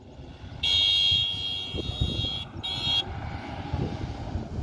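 Force Gurkha's engine running under load as it drives up a sandy slope. Over it comes a loud, shrill high-pitched tone that sounds twice, starting and stopping sharply: a long blast of nearly two seconds about a second in, then a short one.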